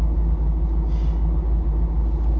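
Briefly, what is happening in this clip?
Jeep Wrangler's engine idling steadily with a low rumble, heard from inside the cab, with a few faint clicks.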